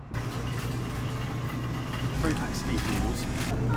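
Indistinct voices over a steady low hum, the background sound of a small grocery store.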